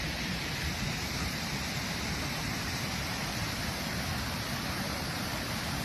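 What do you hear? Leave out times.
Kaveri river water pouring over a long, low weir and churning into white water below: a steady rushing noise. The river is in high flow from water let out of the KRS dam upstream.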